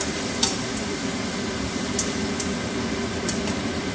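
Food stir-frying in a nonstick frying pan, the spatula giving a few short sharp clicks against the pan, over a steady low hum.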